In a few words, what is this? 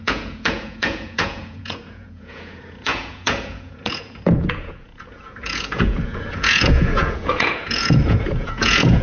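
ratchet wrench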